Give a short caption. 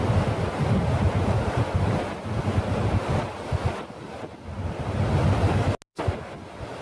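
Large waterfall pouring over a rock ledge: a dense, steady rush of falling water.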